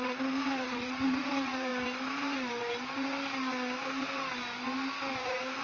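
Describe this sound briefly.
Electric wood router running in a planing sled, its motor whine wavering in pitch as the bit takes load while it is pushed across the board.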